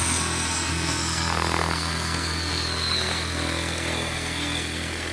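Beechcraft King Air turboprop engines running on the ground with their propellers turning, giving a steady low drone. Over it a high turbine whine falls steadily in pitch as an engine spools down, and the overall sound slowly fades.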